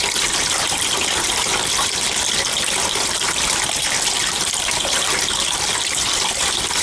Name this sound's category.
Sound effects > Natural elements and explosions